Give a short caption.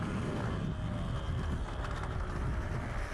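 2015 KTM 125 SX two-stroke single-cylinder engine ridden hard on a motocross track, its pitch climbing and dropping back again and again as the rider accelerates, shifts and rolls off, over a constant low rumble.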